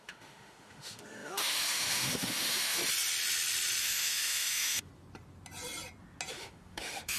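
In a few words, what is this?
cordless drill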